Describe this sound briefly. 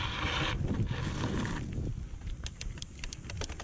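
Wind buffeting the camera microphone as a mountain bike descends a paved road at speed: a dense, loud low rush.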